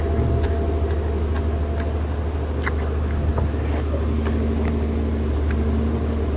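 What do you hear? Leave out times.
Eating sounds: scattered sharp clicks from chewing and from chopsticks picking food out of a metal stew pot, irregularly spaced, over a steady low hum.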